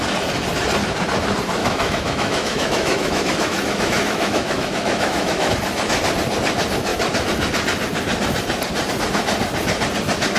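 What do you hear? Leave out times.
Two GWR Castle class 4-6-0 steam locomotives double-heading a train up a steep gradient, heard from an open carriage window: their exhausts working hard under the steady clatter of the carriage wheels on the rails.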